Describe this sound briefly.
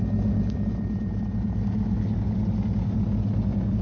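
Cessna 310's twin six-cylinder piston engines and propellers running steadily at taxi power, heard from inside the cabin as an even, unchanging drone.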